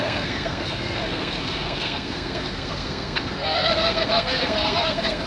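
Steady low rumble of a running engine, with people talking in the background from about three and a half seconds in.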